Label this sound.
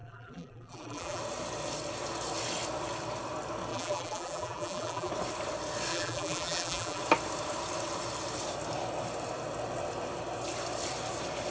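running water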